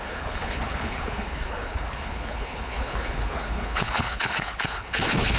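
Heavy rain falling steadily. About three and a half seconds in, a quick run of loud, sharp clicks and knocks close to the microphone, bunching together near the end.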